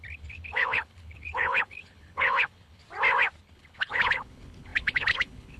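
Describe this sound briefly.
Common quail (batair) calling over and over.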